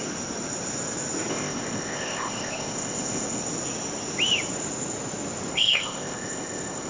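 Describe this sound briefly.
Steady, high insect chorus of crickets or cicadas.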